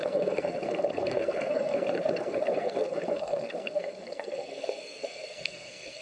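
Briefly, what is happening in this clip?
Scuba diver's exhaled bubbles rising from the regulator past an underwater camera: two long stretches of bubbling.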